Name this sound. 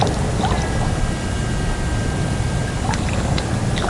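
fish shocker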